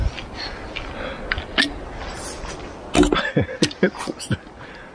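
Plastic mineral-water bottle being unscrewed and handled: a string of sharp clicks and crackles, the loudest about three seconds in.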